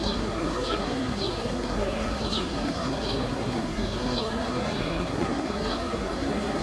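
Small birds chirping, short high downward chirps repeated about once or twice a second, over a steady low rushing noise.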